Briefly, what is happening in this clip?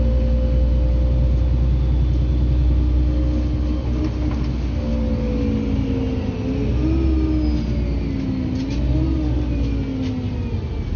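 LiAZ-5292 city bus heard from inside the passenger cabin.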